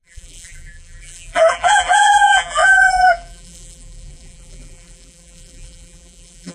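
A rooster crowing once, about one and a half seconds in, in a loud multi-part call close to two seconds long.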